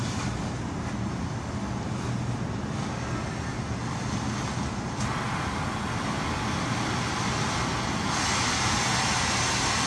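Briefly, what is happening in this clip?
An oxy-fuel gas torch.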